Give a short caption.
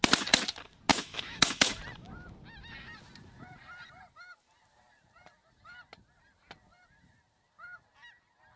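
Snow geese calling overhead, a steady chorus of many overlapping high honks, with wind rumbling on the microphone. Two volleys of shotgun fire cut through it.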